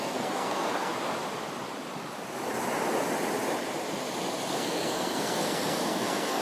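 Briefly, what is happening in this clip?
Surf breaking and washing up a sandy beach: a continuous rushing that swells and eases as each wave comes in.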